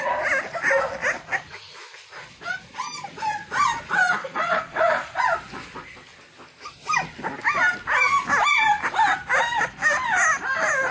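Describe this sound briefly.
A litter of three-week-old American Bully puppies whining and yipping as they play-fight and mouth one another.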